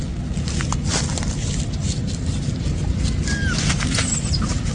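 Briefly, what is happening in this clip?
Dry leaf litter crackling and rustling under macaques moving over it, with a steady low rumble underneath.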